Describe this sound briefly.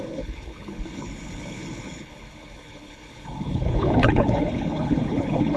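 A scuba diver breathing through a regulator, heard underwater.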